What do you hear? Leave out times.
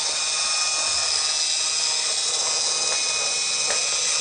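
Walkera CB180D RC helicopter's electric motor and gears whining as the main rotor spins with the skids resting on the floor. The pitch and level rise and fall several times with the throttle. Over it runs a steady high hiss.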